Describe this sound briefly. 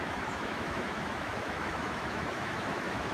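Steady rushing of a river current flowing over a shallow, weedy bed, with a few faint short high chirps.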